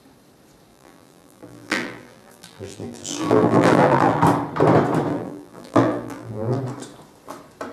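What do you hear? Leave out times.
Workshop handling sounds: a plastic angle strip and its handle being shifted and knocked on a bench while a screw is turned in with a hand screwdriver.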